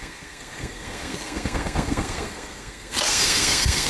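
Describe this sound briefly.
A slotted spatula clicks a few times against a nonstick frying pan.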